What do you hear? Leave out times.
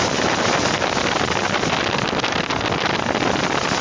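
Steady rush of breaking surf and whitewater close to the microphone, with wind noise on it.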